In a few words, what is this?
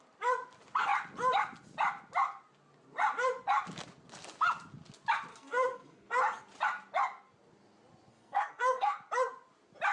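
dog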